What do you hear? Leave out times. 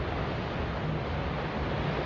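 Cross-channel ferry departing port: a steady low rumble with a continuous wash of churning water.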